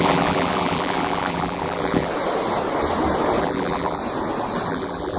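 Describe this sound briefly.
Sea waves surging and breaking against rocks.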